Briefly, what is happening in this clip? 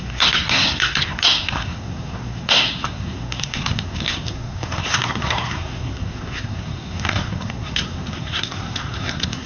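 Plastic display bezel of a Lenovo ThinkPad T470 being pried off the LCD by hand: irregular sharp snaps as the clips let go and crackling as the adhesive tape peels away.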